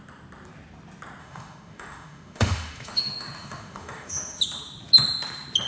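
Table tennis rally: the ball clicks sharply off paddles and the table in quick succession, several hits leaving a short high ping, starting about two and a half seconds in after a heavy thud. Faint light ticks come before it.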